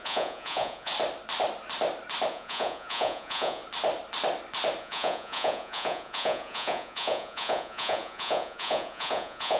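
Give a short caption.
Jump rope skipping.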